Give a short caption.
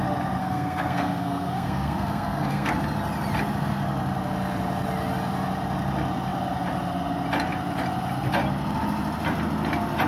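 Hitachi EX200 long-reach excavator's diesel engine running steadily as it works its hydraulics.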